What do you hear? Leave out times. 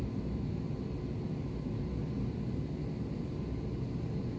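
Inside a taxiing jet airliner's cabin.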